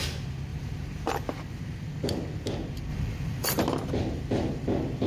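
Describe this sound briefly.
Hand tools clinking and knocking on metal as a socket wrench and extension are worked at a jet ski's pump to take off the propeller. Scattered sharp clinks.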